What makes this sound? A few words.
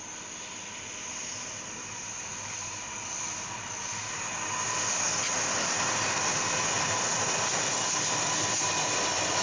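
passenger train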